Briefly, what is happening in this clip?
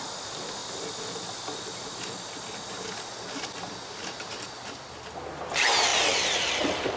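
Electric drill boring out a stubborn, rusted plain-steel bolt through a wooden canoe thwart.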